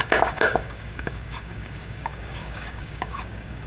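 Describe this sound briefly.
A silicone spatula scraping and tapping against a plastic cup while cold process soap batter is scraped out.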